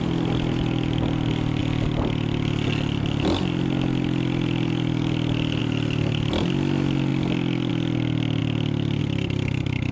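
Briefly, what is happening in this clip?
Lifan 125cc pit bike engine being ridden.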